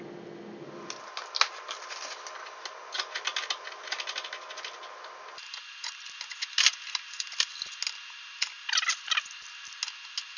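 A brass screw fitting being tightened onto a steel pipe in a vise, first by hand and then with a large wrench: irregular metallic clicks and clinks of wrench and fitting, with a few short squeaks about nine seconds in.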